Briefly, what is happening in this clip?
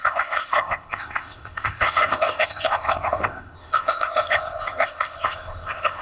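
Chickens clucking in rapid runs of short notes, in three bouts with the last one the longest.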